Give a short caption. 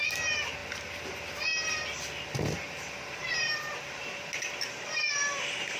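Domestic cat meowing over and over.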